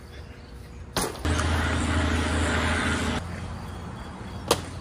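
Downhill mountain bike being handled and mounted in a work stand: a knock, then a steady buzzing rasp about two seconds long that stops abruptly, and a sharp click about four and a half seconds in.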